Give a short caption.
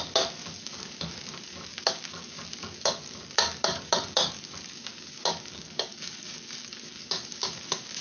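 Rice sizzling as it is stir-fried in a steel wok, with a metal spatula scraping and clacking against the wok in quick runs of strokes.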